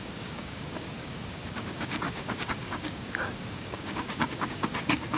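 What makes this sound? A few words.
pen on paper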